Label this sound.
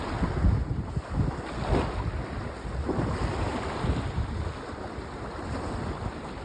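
sea waves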